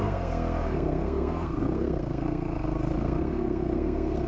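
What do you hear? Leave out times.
Honda CRF450R dirt bike's single-cylinder four-stroke engine revving up and down repeatedly under load as it is ridden through deep, boggy mud.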